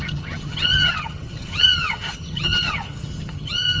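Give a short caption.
Newborn kittens mewing.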